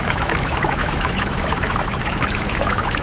梅川, West Dist., Taichung City - Stream and Traffic Sound
Stream sound, Traffic Sound, Binaural recordings, Zoom H2n MS+XY